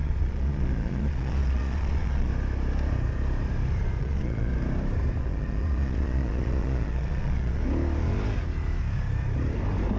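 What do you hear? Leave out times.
Honda CRF dual-sport motorcycle's single-cylinder four-stroke engine running under way, heard from on board.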